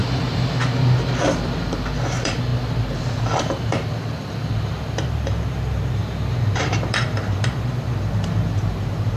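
Scattered small clicks and light metal taps as a rotary potentiometer and its wire are handled and soldered, over a steady low hum.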